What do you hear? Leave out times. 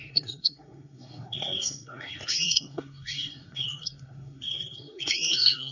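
Domestic canary chirping and calling in separate short whistled notes, several of them sweeping up in pitch, over a low steady hum.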